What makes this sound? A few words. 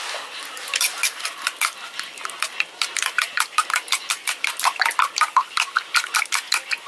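utensil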